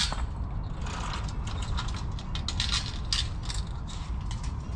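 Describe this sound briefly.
Hens pecking and scratching in dry compost mulch.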